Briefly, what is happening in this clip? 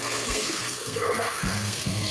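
Water running from a tap into a sink, a steady rush.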